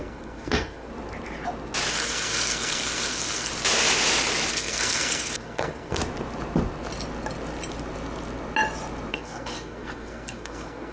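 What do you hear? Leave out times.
Kitchen food-prep sounds: chopsticks stirring and tossing sauce-coated food in a nonstick pan, with rustling and scraping.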